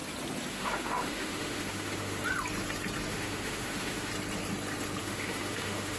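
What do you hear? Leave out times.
Water running steadily into a koi tank, a trickling and gushing flow as from a filter return, over a faint low hum.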